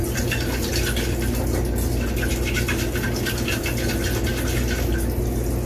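Neem oil, surfactant and water being swirled in a plastic bottle to work them into an emulsion: a steady, faint liquid swishing with small irregular splashes and ticks, over a constant low hum.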